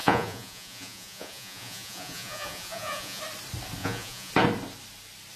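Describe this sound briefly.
Long rolling pin working a sheet of green pasta dough on a wooden pastry board.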